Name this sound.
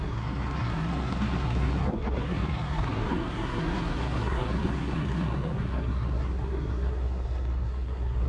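engine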